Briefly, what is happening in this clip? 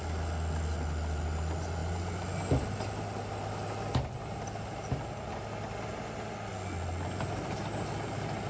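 Heavy diesel earthmoving machinery running under changing load.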